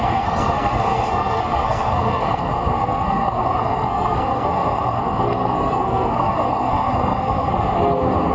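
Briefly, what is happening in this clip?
Steady rush of wind and road noise on the microphone of a camera mounted on a road bike descending at speed.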